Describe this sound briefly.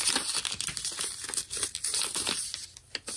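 A sheet of kami origami paper being folded and creased by hand: irregular rustles and sharp crackles as fingers bend the paper and run along the folds.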